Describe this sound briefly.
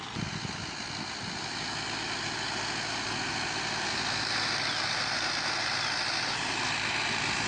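Fiat 640 tractor's four-cylinder diesel engine running steadily under load as it drags a cultivator through a flooded paddy.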